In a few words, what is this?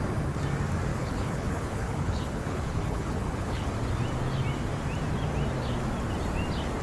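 ambience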